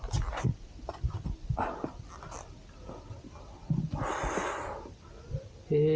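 A trekker breathing on the climb, with one long breath out about three and a half seconds in, and a few light footsteps on rock before it.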